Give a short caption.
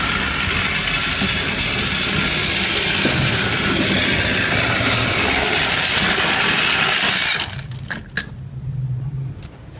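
Battery-powered Thomas & Friends TrackMaster toy engine's motor and gears running with a steady high whirring rattle as it runs along plastic track.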